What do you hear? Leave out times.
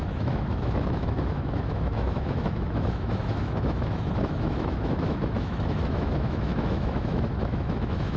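Loud, steady wind buffeting on a bonnet-mounted action camera's microphone as the car drives at road speed, a deep rumble with no change.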